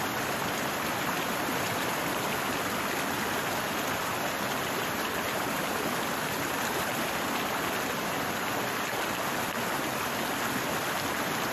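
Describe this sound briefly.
A small brook running over rocks: a steady, even rush of water.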